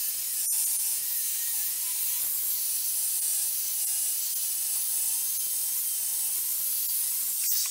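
Angle grinder with a wire cup brush stripping paint from the horn of a cast anvil: a steady hiss with a faint, wavering motor whine. It cuts off suddenly near the end.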